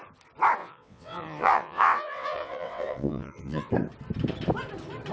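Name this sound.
dog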